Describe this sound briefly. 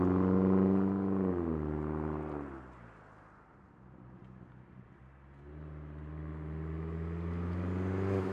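2014 Chevy Sonic LTZ's 1.4-litre turbocharged four-cylinder through a straight-pipe exhaust with no cat, resonator or muffler: a very deep exhaust note.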